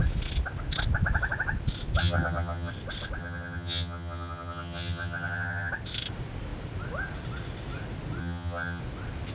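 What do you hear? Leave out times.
Wild animal calls from the swamp.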